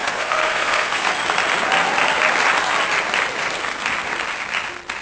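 Applause from many people clapping, dense and steady, fading away near the end.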